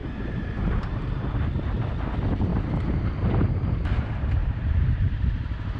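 Wind buffeting the microphone on a riding Honda CRF250L dual-sport motorcycle, with its single-cylinder engine and tyres on a muddy, stony track underneath, and a few sharp clicks from stones.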